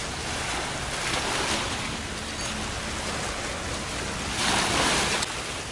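Wind on the microphone and choppy sea water washing, with the low steady drone of a passing wooden fishing boat's engine underneath; a louder rush of wind and water about five seconds in.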